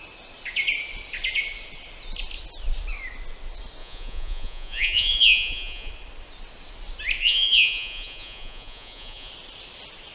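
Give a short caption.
Small songbirds singing in the trees around the nest: short repeated whistled phrases and trills from several birds, over a low rumble.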